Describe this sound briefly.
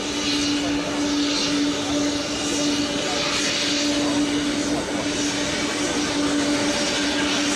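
Jet engines of a Boeing 747 freighter taxiing at idle thrust: a loud, steady engine noise with a constant hum.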